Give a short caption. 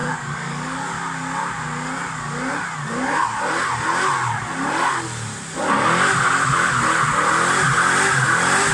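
1969 Pontiac LeMans with a swapped-in 6.0-litre LS V8 and X-pipe exhaust doing a burnout.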